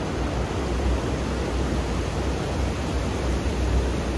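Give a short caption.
Water spilling over a low river weir, a steady rushing noise.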